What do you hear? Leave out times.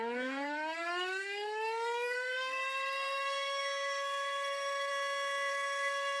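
Civil-defense warning siren sounding.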